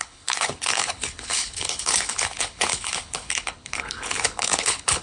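Small plastic bags of diamond-painting drills crinkling as they are handled, with many quick, irregular clicks and crackles.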